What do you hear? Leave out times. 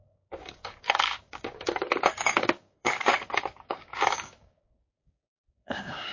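Small metal tools being handled and sorted, clinking and clattering in short sharp strokes.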